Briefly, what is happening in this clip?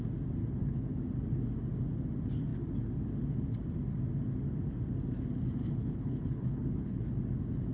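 Steady low drone of an Airbus A330-300's Rolls-Royce Trent 700 engines and rushing air, heard inside the passenger cabin as the airliner climbs after takeoff.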